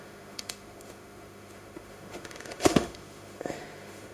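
Handling of a cardboard package: a couple of faint clicks about a second in, then a louder knock and rustle about three seconds in and a smaller one shortly after, over a low steady room hum.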